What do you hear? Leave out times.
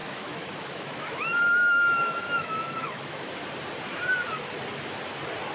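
Waterfall cascade rushing steadily over rocks.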